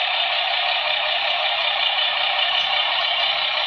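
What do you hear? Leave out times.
Truck engine running sound played by the Star 266 model's small built-in speaker, a steady even drone with almost nothing in the low end.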